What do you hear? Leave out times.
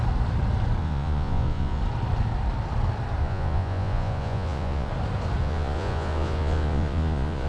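Motorcycle engine running steadily at riding speed, heard on board the rider's own bike, with a heavy low rumble and road noise.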